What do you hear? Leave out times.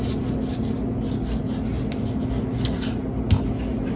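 Kitchen knife cutting through a cantaloupe wedge, separating flesh from rind, in soft scratching strokes.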